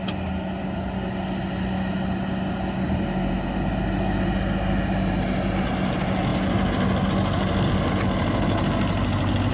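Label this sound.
excavator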